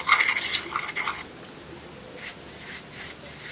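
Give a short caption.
A thin metal tool scraping and crumbling pressed blush powder out of makeup compacts, in scratchy spells.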